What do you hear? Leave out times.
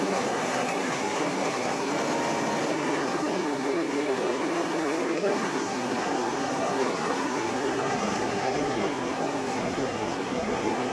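Truck crane's diesel engine running at working speed, its pitch stepping up and down several times as it is throttled.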